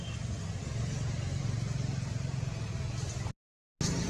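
Steady low engine rumble that cuts off abruptly into silence about three and a half seconds in.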